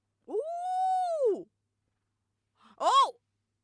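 A woman's drawn-out, high-pitched "oooh" that rises and then falls, lasting about a second, followed near the end by a short high exclamation.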